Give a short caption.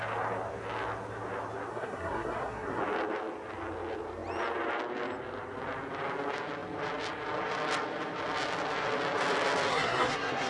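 Military fighter jet flying a demonstration pass: loud, continuous jet engine noise with a sweeping, shifting tone as the aircraft moves, and crackle running through it.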